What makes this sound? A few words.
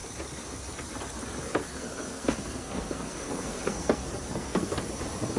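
steam locomotive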